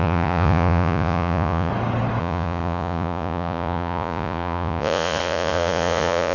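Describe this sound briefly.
Motor vehicle noise: a steady low hum.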